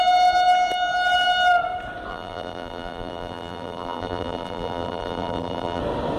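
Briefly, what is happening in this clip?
WAP-7 electric locomotive at the head of the Duranto express sounding its horn.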